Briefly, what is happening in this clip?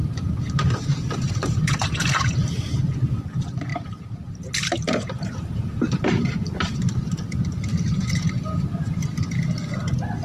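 Soft water lapping against a bamboo raft, with scattered clicks and knocks of fishing rods and a spinning reel being handled on the bamboo deck.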